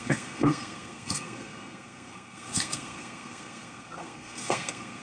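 A few faint, short clicks and knocks, about five spread over a few seconds, with quiet room tone between them.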